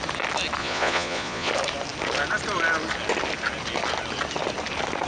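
Indistinct voices talking in the background, with a few short knocks, the sharpest about half a second in.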